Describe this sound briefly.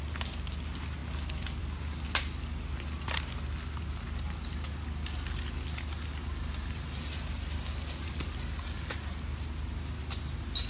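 Outdoor ambience.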